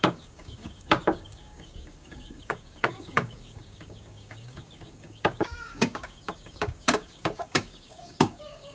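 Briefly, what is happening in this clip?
Machete chopping and hewing wood by hand.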